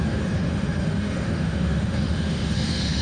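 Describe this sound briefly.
Portable forced-air shop heater running steadily, a continuous blower-and-burner noise.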